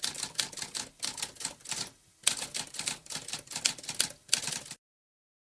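Typewriter keys clacking in a fast, uneven run of strokes, with a brief pause about halfway through, stopping suddenly about four and a half seconds in.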